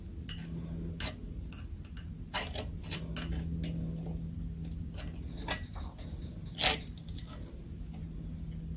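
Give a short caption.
Scattered sharp clicks and short scrapes of a hand tool picking at the old wet-sleeve o-ring inside the cast-iron cylinder of a McCormick Deering type M engine, over a faint low steady hum.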